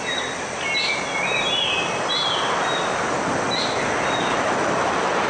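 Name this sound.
surf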